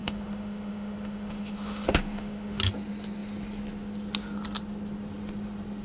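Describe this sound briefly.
A few sharp clicks of hand tools at work on a perfboard, with flush cutters snipping component leads.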